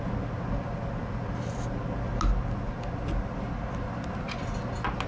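Small handling sounds while a model engine's fuel tank is topped up from a syringe: one sharp click about halfway through and a few faint taps near the end, over a steady low hum.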